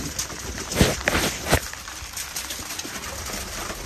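Phone handling noise: a few short knocks and rubs against the microphone in the first two seconds as the rain-wet camera lens is wiped by hand, then a faint steady hiss of rain.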